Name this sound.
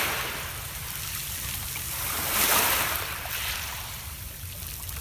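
lake waves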